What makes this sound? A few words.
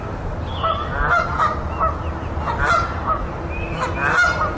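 goose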